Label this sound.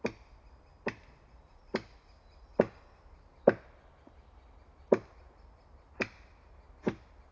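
axe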